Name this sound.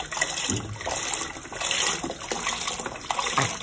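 liquid pouring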